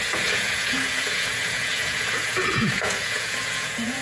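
Diced potatoes frying in hot oil in a pan, sizzling steadily. A spatula stirs them, louder about three seconds in.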